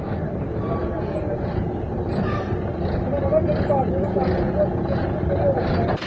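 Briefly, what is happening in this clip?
Truck engines running, with people talking in the background.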